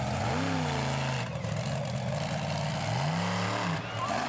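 Samson monster truck's engine revving hard twice, the pitch climbing and falling back each time. Crowd cheering rises over it near the end.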